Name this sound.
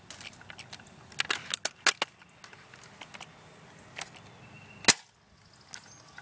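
BB gun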